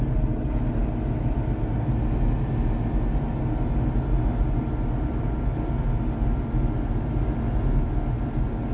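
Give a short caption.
White 145 tractor's diesel engine running steadily at road speed while pulling a loaded corn wagon, heard from inside the cab, a constant low drone with no change in pitch.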